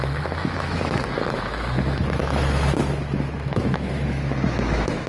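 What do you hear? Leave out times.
Distant New Year's fireworks going off in a dense, irregular stream of bangs and crackles.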